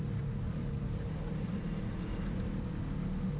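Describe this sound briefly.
Off-road vehicle's engine running steadily under load, a continuous low rumble with a steady hum, heard through a hood-mounted camera.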